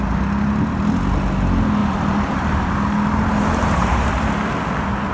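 Mazda Carol kei car with a 660 cc engine pulling away, its engine running with a steady drone. The low rumble weakens about one and a half seconds in.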